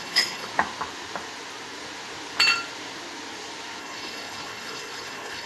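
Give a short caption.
A few sharp clinks against a glass bowl.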